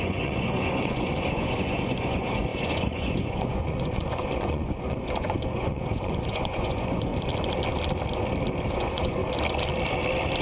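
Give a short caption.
Steady rush of wind and road noise on a bicycle-mounted GoPro while riding.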